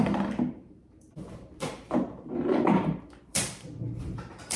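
A few sharp taps and knocks of light cardboard parts being handled and set in place on a homemade Rube Goldberg board, the loudest about three and a half seconds in and near the end.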